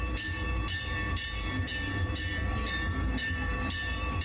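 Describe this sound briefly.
Chinese temple ritual percussion played in a steady beat.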